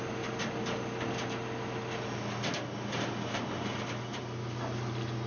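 Crane truck engine running steadily with a low hum, with scattered light knocks and clanks on top.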